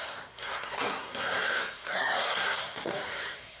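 A person breathing hard during exercise: several audible breaths in and out, with a couple of faint knocks about a second in and near three seconds.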